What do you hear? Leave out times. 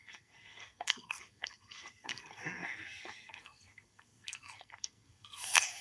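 Close-up biting and chewing of a crisp raw apple: wet, crackling crunches that come in clusters.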